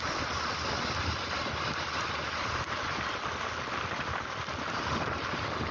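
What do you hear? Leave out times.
Steady wind rushing over the microphone of a moving motorcycle, mixed with the hiss of tyres on a wet road.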